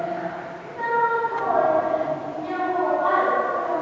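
A child's high voice in the background, drawn out in a few long held notes that shift in pitch from one to the next.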